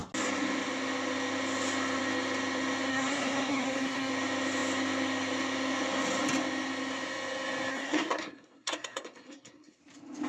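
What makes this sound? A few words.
electric hoist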